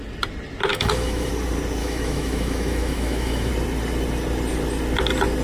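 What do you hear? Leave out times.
Oxygen concentrator being handled: a few sharp clicks and one loud knock.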